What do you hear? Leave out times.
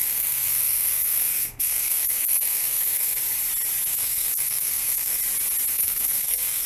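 Compressed-air gravity-feed spray gun hissing as it lays clear coat on a bumper.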